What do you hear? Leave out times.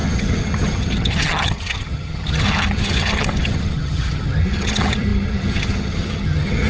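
Jet ski engine running hard at a steady pitch while the craft pounds over choppy sea, with splashes of spray against the hull.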